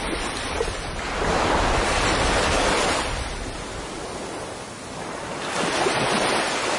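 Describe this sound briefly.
Small waves breaking and washing up over a sandy beach.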